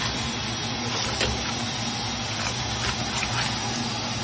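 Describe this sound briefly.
Mud crabs and tiger prawns sizzling in a frying pan, with a spatula clacking against the pan now and then as they are tossed, over a steady low hum.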